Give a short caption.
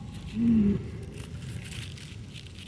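Fresh basil stems being picked by hand: faint crackling snaps and leaf rustles. A brief hummed voice sound.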